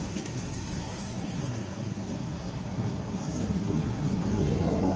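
Steady low rumbling outdoor background noise that swells louder over the last second or so, with a faint high chirp about three and a half seconds in.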